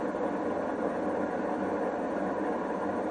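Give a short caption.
Whirlpool front-loading washing machine running with a loud, steady, unbroken noise. The owner believes the noise is a bad bearing.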